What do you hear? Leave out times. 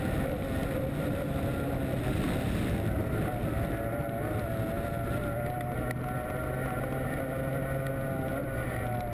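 Formula 1 tunnel boat's racing outboard engine running hard, heard on board.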